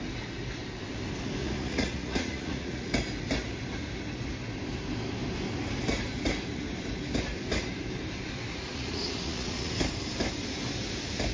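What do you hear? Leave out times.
Passenger train passing close by.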